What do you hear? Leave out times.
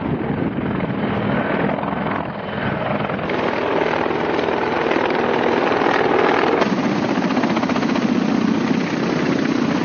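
Mi-28 and Mi-35M attack helicopters running, rotor chop and turbine noise heard across several spliced shots, the sound changing abruptly at each cut.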